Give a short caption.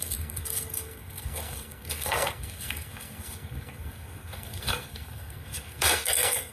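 Short clattering and scraping of hard toys being handled during a child's sand play, in three bursts.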